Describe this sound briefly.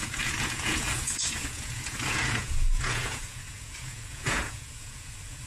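Frozen peas and corn kernels sizzling and crackling in a hot stainless steel pot.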